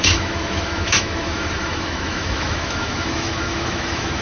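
Two sharp knocks in the first second or so as a person moves through the boat's walk-through toward the bow, then a steady low hum with a faint steady tone.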